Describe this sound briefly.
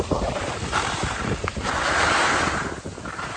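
Wind buffeting the microphone of a camera carried downhill on skis, mixed with the hiss and scrape of skis sliding over firm, groomed snow.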